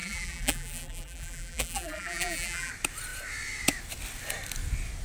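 Crows cawing repeatedly, mixed with a few sharp clicks as a sickle blade cuts through clear plastic sheeting.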